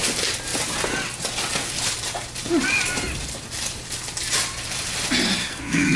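Paper and plastic packaging rustling and crinkling as items are handled and pulled from a box, with a brief high-pitched call about two and a half seconds in.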